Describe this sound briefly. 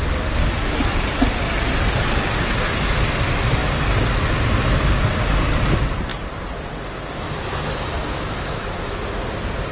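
Road traffic on a busy high street, heard from a moving bicycle: cars, vans and a double-decker bus running past over a steady low rumble.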